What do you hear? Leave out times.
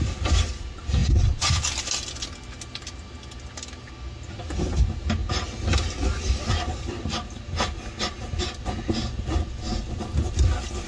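A faucet supply hose's nut being threaded by hand onto the faucet's brass shank: scattered small clicks, taps and scrapes of the fittings.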